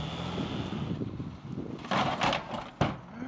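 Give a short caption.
A string of loud bangs, thumps and crashes against a minivan's body, with breaking sounds among them.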